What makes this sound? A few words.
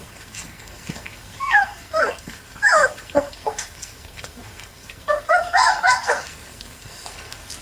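puppy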